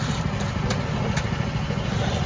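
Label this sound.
engine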